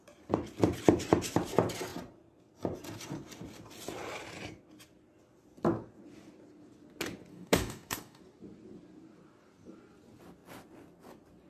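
A knife scraping and clicking against a metal springform cake pan as the cake is loosened from it: a quick run of clicks and scrapes, then a longer scraping rustle, then a few sharp single clicks about five and a half to seven and a half seconds in.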